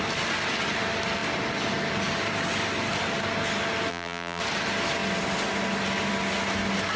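Horizontal hydraulic waste-paper baler and its chain conveyor running: a steady mechanical hum with faint steady tones, broken by a few brief clatters.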